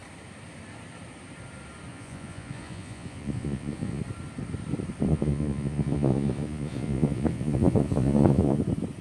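Wind buffeting the microphone in gusts, starting a few seconds in and building to its strongest near the end.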